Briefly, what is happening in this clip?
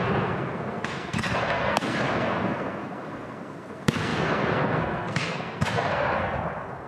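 Aerial firework shells bursting in a professional display.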